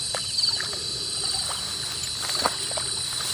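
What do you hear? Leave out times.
Night insect chorus: a steady high-pitched trilling at two pitches, pulsing in quick rapid runs, with scattered short faint chirps or clicks underneath.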